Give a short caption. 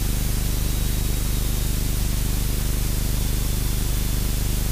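Steady low drone of a Cessna 172's piston engine and propeller in level flight at constant power, under a constant hiss.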